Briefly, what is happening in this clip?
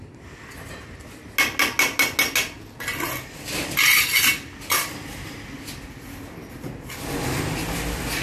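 Bricklaying: a trowel scraping and scooping mortar, and bricks set down and tapped into place, in separate bursts of clatter and scrape.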